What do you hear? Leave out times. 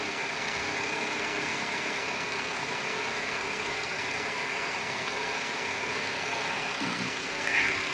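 2011 Holden Captiva 5's 2.4-litre Ecotec four-cylinder petrol engine idling steadily, heard close up in the engine bay.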